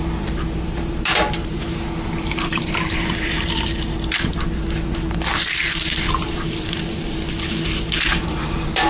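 A lemon squeezed by hand, its juice dripping and squirting into a glass jar of olive oil in several short wet spurts, with a longer squirt about five and a half seconds in.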